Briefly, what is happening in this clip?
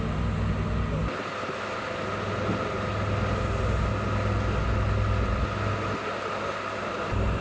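Steady low drone of engines idling, with voices talking in the background.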